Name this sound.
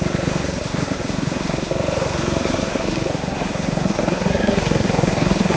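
motorcycle engine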